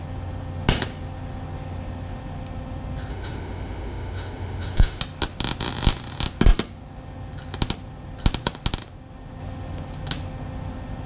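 MIG welder tack-welding a thin steel patch panel into a rusted windshield channel: short bursts of arc crackle, one about half a second in, a cluster in the middle and more near the end, over a steady low hum.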